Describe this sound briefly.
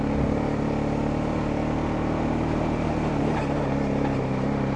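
Honda Rancher ATV's single-cylinder four-stroke engine running under way.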